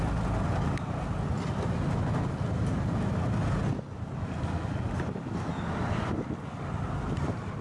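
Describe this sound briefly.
Diesel engine of a loaded-body dump truck running as the truck approaches slowly on a dirt road.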